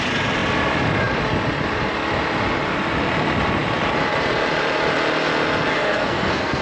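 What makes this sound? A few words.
motorcycle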